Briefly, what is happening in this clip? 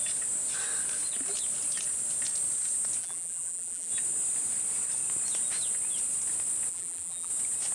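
A steady, high-pitched chorus of insects, with scattered short bird chirps over it.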